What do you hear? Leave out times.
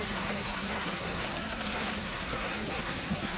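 Small rock waterfall spilling into a garden pond, a steady splashing flow of water.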